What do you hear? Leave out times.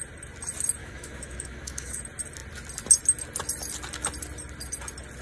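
Metal ID tags on an elderly dog's collar jingling irregularly as the dog walks haltingly on a leash, its coordination failing from degenerative myelopathy.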